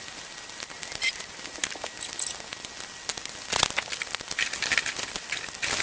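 Chicken patties frying in butter in a nonstick pan: a faint sizzle with scattered small crackles and pops.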